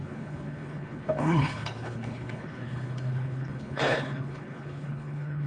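Small clinks and knocks of objects being handled at a sink, with a short rush of noise about four seconds in, over a steady low hum.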